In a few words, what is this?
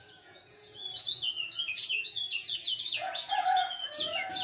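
songbird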